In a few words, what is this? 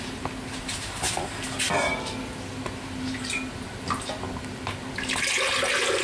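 pouring liquid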